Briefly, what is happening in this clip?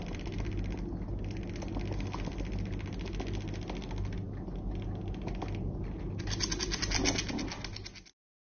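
Red squirrel gnawing and cracking pine nut shells with its teeth.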